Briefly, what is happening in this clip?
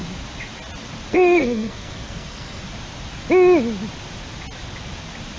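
Eurasian eagle-owl hooting repeatedly.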